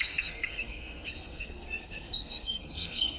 Stružinec, Jistebnice, Česko - morning birdscape in the fields
open hilly landscape: fields, and pastures with scattered vegetation; small cottage nearby with occasional traffic, otherwise pretty quiet
recording equipment: Zoom f8n with Audio-Technica BP4025 stereo mic
Jihozápad, Česko